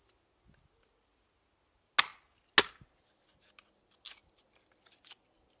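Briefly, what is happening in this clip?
Hatchet blows splitting kindling on a wooden chopping block.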